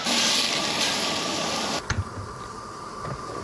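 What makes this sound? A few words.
frying food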